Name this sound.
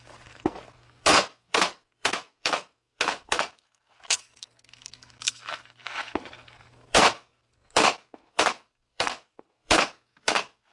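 pistol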